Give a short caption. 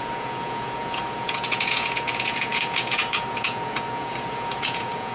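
Kitchen knife crackling and clicking along the bones of a suma (mackerel tuna) as it is filleted.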